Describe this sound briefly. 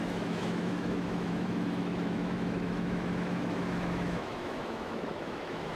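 Motorboat engine running over the wash of waves.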